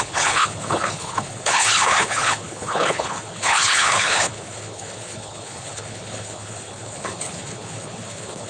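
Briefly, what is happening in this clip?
Hand plane strokes along the edge of a board, the iron set to take a deeper bite.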